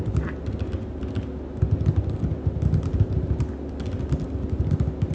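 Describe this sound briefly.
Laptop keyboard typing.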